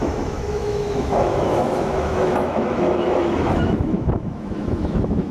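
Shizuoka Railway stainless-steel electric commuter train pulling into the station alongside the platform. It starts with a rumble and a held whine that falls slightly as the train slows. From about three and a half seconds in, the wheels clack over the rail joints as the cars pass close by.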